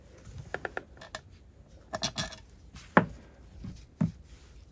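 Scattered light clicks and clinks of small steel parts being handled on a workbench: loosened chainsaw crankcase bolts being picked out and set down, a few sharp knocks in a small cluster about two seconds in.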